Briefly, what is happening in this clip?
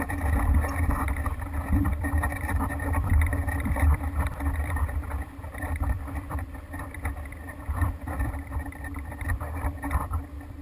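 Wind buffeting a GoPro's microphone as it hangs from a kite line high in the air: a gusty low rumble that swells and fades.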